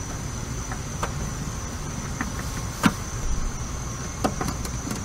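Insects keeping up a steady, high-pitched chirring in the background. Faint scattered clicks of a screwdriver on the unit's terminal screws sound over it, the sharpest about three seconds in.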